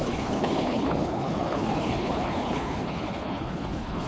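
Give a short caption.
Steady rumble of surf with wind buffeting the microphone.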